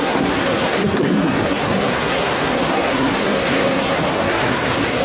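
Steady rush of water in a polar bear's pool, with a soft splash about half a second in.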